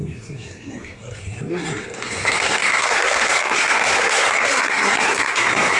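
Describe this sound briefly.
Applause from a hall audience, many hands clapping.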